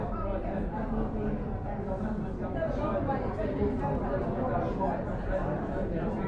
Happy Oldies, Southwold Pier, Suffolk, UK - Cafe
A crowd of pensioners, like me, in the cafe on Southwold pier. My mics are covered in a fake fur windshield mistaken by one indignant lady as a dog in my bag. We all laughed about it. MixPre 3 with 2 x Bayer Lavaliers.
United Kingdom